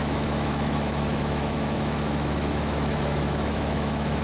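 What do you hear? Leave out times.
Light aircraft's engine and propeller droning steadily at cruise, heard from inside the cabin, with a constant low hum under a broad rushing noise.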